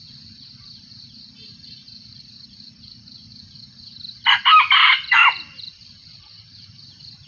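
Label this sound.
rooster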